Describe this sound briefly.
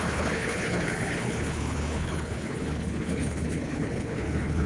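Passenger coaches of an express train rolling past along the platform: a continuous rumble of wheels on rails over a steady low drone.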